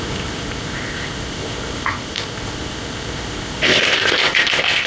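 Crinkling and crackling of a plastic snack bag of chocolate pieces being handled while the pieces are crumbled over a dessert: a couple of faint clicks, then from about two-thirds of the way through a dense run of loud crackles.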